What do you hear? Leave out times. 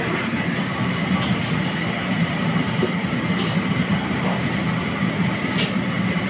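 Steady loud roar of a commercial gas wok range and its kitchen extraction, with a few faint metal clinks of a wire spider strainer against the wok as fried rock lobster pieces are lifted out of the oil.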